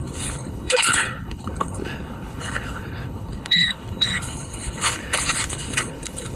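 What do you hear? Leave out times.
Digging into woodland soil after a metal-detector signal.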